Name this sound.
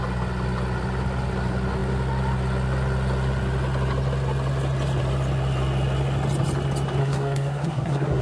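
bulldozer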